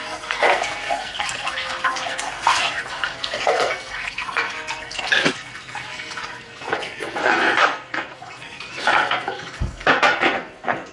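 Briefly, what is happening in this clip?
Water pouring from the tap into a filling bathtub: a steady rush of running water with uneven louder splashing surges.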